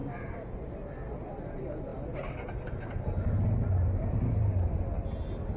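Busy city street ambience: background voices of passers-by over traffic noise, with a short hiss about two seconds in and a vehicle engine rumbling close by from about three seconds in.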